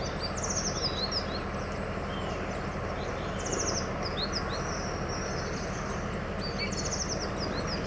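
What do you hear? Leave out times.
Small songbirds calling.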